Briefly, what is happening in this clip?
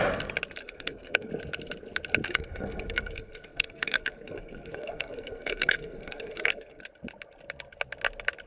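Underwater crackling and clicking picked up by a GoPro in its waterproof housing.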